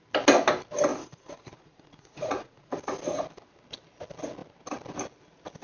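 A hand squeezing and tossing a dry mix of shredded cabbage, chopped onion and chana dal with gram flour and rice flour in a bowl: irregular rustling, crunching strokes, thinning out near the end.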